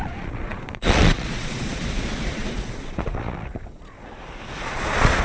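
Wind rushing and buffeting over the camera's microphone in flight under a paraglider, with a loud gust about a second in and another building near the end.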